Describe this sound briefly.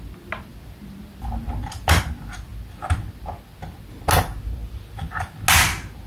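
Sharp plastic clicks, about half a dozen, with a little handling noise between them, as the FL980 keyboard's two-stage flip-out feet are snapped up and down.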